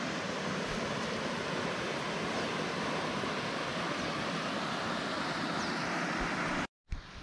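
Steady rush of water from a waterfall cascading over rocks into a stream pool, an even hiss with no breaks; it cuts off suddenly near the end.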